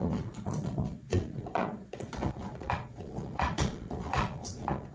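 Irregular light clicks and taps of a screwdriver and screw against the metal selection door of a vintage Coke vending machine while a screw is being started, with the loudest knock about four seconds in.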